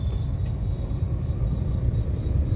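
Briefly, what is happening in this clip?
Steady low rumble of a moving car, heard from inside the cabin: engine and road noise.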